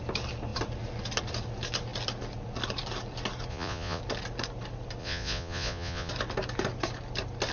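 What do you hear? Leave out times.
Wire whisk beating a thick ketchup and brown sugar sauce in a bowl, its wires clicking rapidly and unevenly against the bowl's sides.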